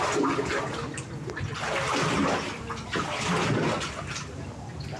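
Floodwater sloshing and lapping, with a few louder irregular swishes about two and four seconds in.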